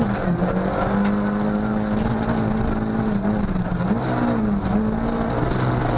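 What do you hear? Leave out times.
Ford Fiesta R2 rally car's engine heard from inside the cabin at racing pace on a gravel stage.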